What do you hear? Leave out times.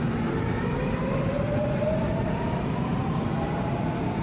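Seoul Subway Line 7 first-batch 7000-series train pulling away from the platform. Its traction motor whine climbs steadily in pitch as it gathers speed, several tones rising together over a running rumble.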